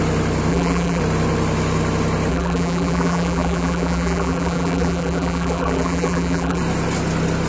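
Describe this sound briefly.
Farm tractor's diesel engine running steadily while driving, heard from the driver's seat.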